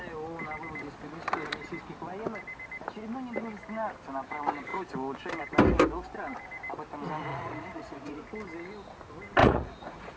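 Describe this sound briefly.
Indistinct voices, with several sharp knocks and thumps as a car door is opened and shut.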